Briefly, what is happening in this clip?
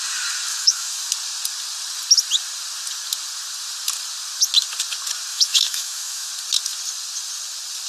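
Small songbirds chirping: short, high calls scattered irregularly, several in quick pairs.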